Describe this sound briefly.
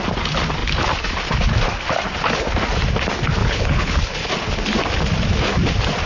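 Horse hooves striking a dirt and gravel trail, a steady run of hoofbeats from the ridden horse and the horse just ahead.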